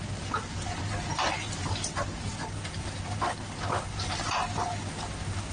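Soft, irregular scrapes and taps of a silicone spatula against a kadhai while stirring thick tomato-onion masala; faint.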